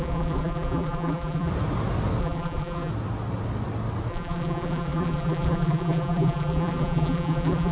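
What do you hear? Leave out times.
Car engine with road and wind noise heard from inside the cabin at motorway speed while accelerating in power mode.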